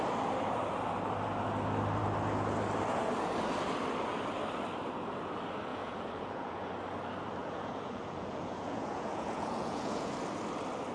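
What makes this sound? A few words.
traffic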